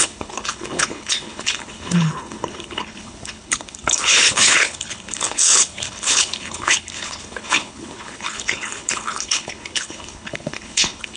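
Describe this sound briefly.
Close-miked biting and chewing of sauce-coated corn on the cob: irregular sharp crunches and pops as the kernels are bitten off, with wet mouth sounds between them.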